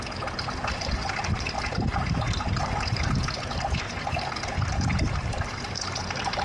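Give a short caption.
Water trickling and splashing steadily into a garden pond.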